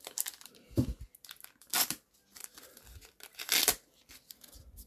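A trading-card booster pack's wrapper being crinkled and torn open by hand, in a string of short, irregular rips and rustles, the strongest about a second and a half, two and three and a half seconds in. The pack is stubborn to open.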